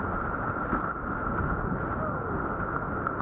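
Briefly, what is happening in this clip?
Whitewater rapids rushing around a kayak, with water splashing over the camera and wind on the microphone.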